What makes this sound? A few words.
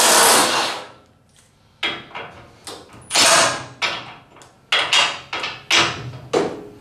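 power drill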